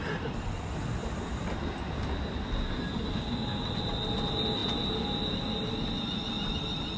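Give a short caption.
Class 350 electric multiple unit pulling into the platform, with a shifting whine from its motors and brakes as it slows.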